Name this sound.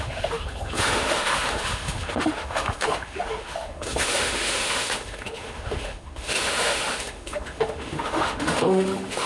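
water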